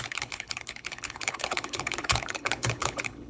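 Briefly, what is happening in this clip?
Raw eggs beaten by hand in a plastic container, the utensil clicking fast and evenly against the container's sides.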